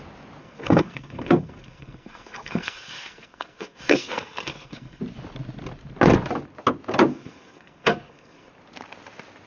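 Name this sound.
van door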